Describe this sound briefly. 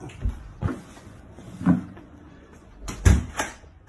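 A wooden room door being handled: a few separate thumps and knocks.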